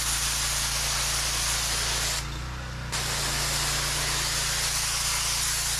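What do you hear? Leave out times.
Pressure washer's engine running steadily under the loud hiss of its high-pressure water jet blasting concrete pavers.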